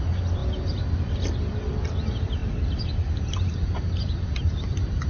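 Outdoor background with small birds chirping on and off over a steady low rumble.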